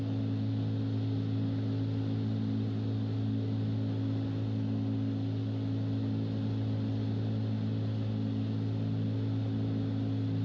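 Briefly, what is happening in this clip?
Indoor skydiving wind tunnel's fans running loudly: a rushing airflow with a steady droning hum.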